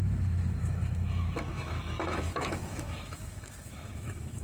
Sound effects > Animals
Livestock - Various; Pig, Cow, Goat, and Sheep
Various livestock vocalizing; 2nd to last bleat is a goat, and the very last bleat is a sheep; recorded with an LG Stylus 2022.